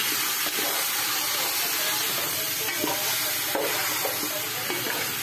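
Chicken pieces sizzling as they sauté in an aluminium pot, with a wooden spatula stirring them and scraping and knocking against the pot in short strokes.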